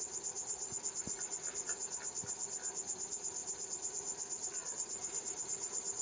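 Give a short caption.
Crickets chirring in a steady, high-pitched chorus with a fast, even pulse, with a few faint clicks.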